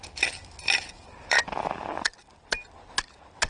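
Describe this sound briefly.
A serrated digging knife stabbing and prying into snow-crusted gravel: a long run of sharp, irregular clinks and crunches as the blade strikes stones, with short scraping rustles between strikes.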